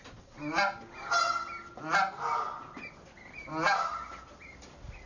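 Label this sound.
goose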